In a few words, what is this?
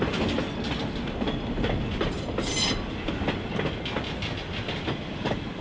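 steam train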